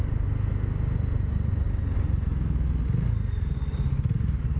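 Motorcycle engine running steadily while riding, with an even low beat and road noise. A vehicle horn sounds briefly at the very end.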